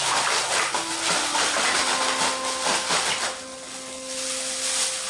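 Black plastic bag crinkling and rustling in short bursts as the liquid inside is worked by hand to mix it, easing off after about three seconds. Faint steady tones hum underneath.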